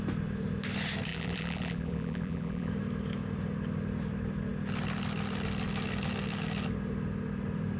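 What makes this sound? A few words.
fishing lure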